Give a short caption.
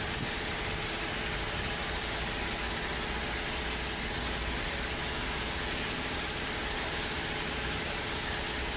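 Carton compression tester's drive motor running steadily as the compression platen travels down, a constant mechanical hum with some steady tones and hiss.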